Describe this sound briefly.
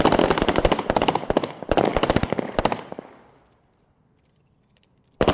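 Volleys of 9 mm pistol fire from a firing line of M18 service pistols, many shots overlapping in quick succession. The shots come in four clusters.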